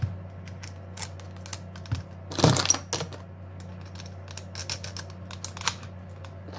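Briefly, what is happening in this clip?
Irregular small clicks and knocks of metal parts and hand tools being handled: a pin spanner on an angle grinder's spindle nut and a screwdriver fastening a metal chainsaw adapter to the grinder head.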